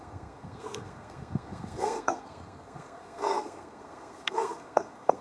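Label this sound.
breathing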